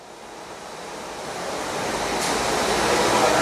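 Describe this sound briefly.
Steady rushing machine noise from a running Ross double planetary mixer driven by a 5 HP motor.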